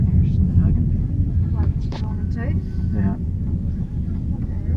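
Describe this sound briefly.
Steady low rumble of engine and tyre noise inside a moving car's cabin, with voices talking faintly in the background.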